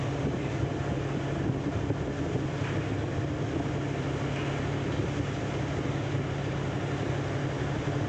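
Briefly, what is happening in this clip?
Steady low drone of a river passenger launch's engine while underway, under a constant wash of wind and water noise.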